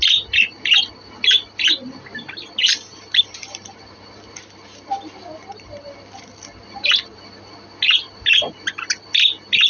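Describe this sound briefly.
Budgerigars chirping.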